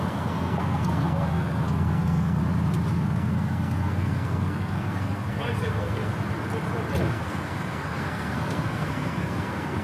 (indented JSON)
{
  "title": "Nida, Lithuania - In Front of the Administration",
  "date": "2016-07-26 17:29:00",
  "description": "Recordist: Anita Černá\nDescription: In front of the Municipal Administration building. People talking, cars and bikes passing by. Recorded with ZOOM H2N Handy Recorder.",
  "latitude": "55.30",
  "longitude": "21.01",
  "altitude": "2",
  "timezone": "Europe/Vilnius"
}